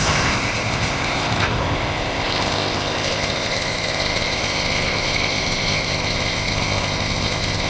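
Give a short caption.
A 2007 Mack LE613 garbage truck's 12.0-litre inline-six diesel engine running at idle.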